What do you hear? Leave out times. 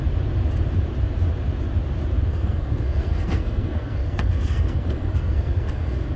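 Steady low rumble with faint scattered clicks of a knife slicing tomatoes against a plate.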